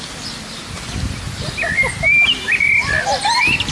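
Songbirds chirping and whistling, a run of varied short calls starting about one and a half seconds in, over a low rumble of wind that swells about a second in.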